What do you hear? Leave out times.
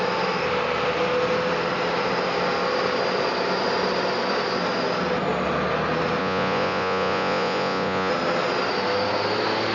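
Sisu TD1612 forklift running after a cold start.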